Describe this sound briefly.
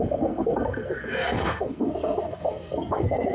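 Motorcycle riding noise, engine and wind on the microphone.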